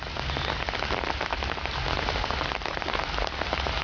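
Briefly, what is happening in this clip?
Steady rain, a dense crackling patter of many small drop hits.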